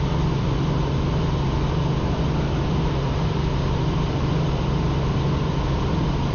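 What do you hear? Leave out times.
Helicopter in flight, its engine and rotor making a loud, steady drone with a strong low hum that does not change.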